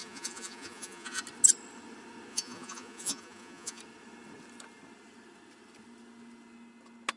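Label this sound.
coining die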